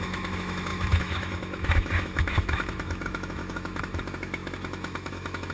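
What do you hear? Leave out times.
Vintage Pengor Penguin amphibious ATV's Villiers 9E single-cylinder two-stroke engine running steadily.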